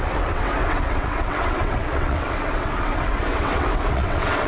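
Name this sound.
jet airliner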